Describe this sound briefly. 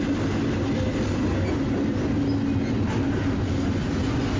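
Double-stack intermodal freight train's container well cars rolling past, the steady noise of steel wheels running on the rails.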